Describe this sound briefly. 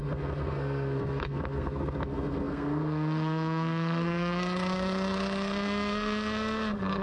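Car engine running under way.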